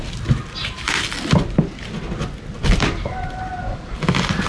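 Plastic stretch wrap around a boxed package being cut and pulled with a knife: plastic crinkling with several sharp snaps, the loudest at the very start and about one and a half seconds in.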